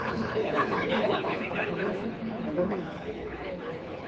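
Several people talking at once: overlapping conversational chatter, with no single voice standing out.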